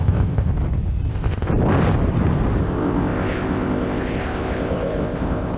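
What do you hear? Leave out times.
Freefall wind blasting over a skydiver's camera microphone, a loud steady rush.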